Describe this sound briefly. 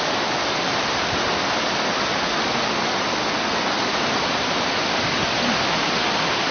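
Steady rush of a waterfall.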